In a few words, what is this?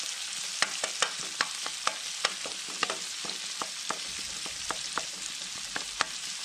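frying onions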